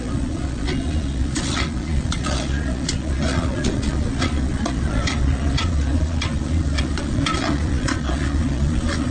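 Sliced onions frying in oil in a large aluminium pot, sizzling, while a metal ladle stirs them, clicking and scraping against the pot many times. A steady low rumble runs underneath.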